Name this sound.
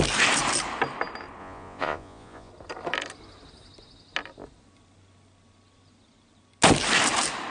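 rifle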